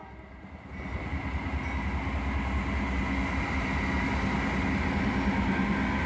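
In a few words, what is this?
freight train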